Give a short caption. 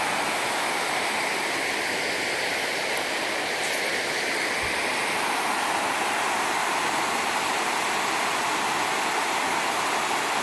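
Water rushing steadily as it spills through the sluice openings and over a low concrete weir of an irrigation canal structure.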